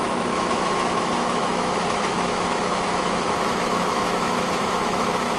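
Okuma-Matrix GP33 OD cylindrical grinder running on its regular intermittent feed cycle: a steady machine hum with several constant tones from the spinning 24-inch wheel and its drives.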